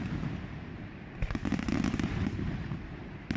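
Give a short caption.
Aerial fireworks display: shells bursting in close succession with dense crackling, an almost unbroken barrage.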